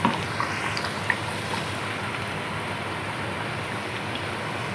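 Dough pastries deep-frying in hot oil: a steady sizzle, with a few sharp clicks in the first second and a half as a wooden spatula moves them in the pan.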